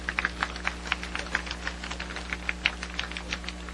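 Light, scattered applause from a small crowd: single hand claps, irregular, several a second.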